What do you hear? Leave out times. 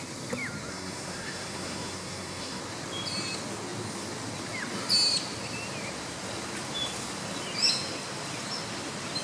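Outdoor ambience with scattered birdsong.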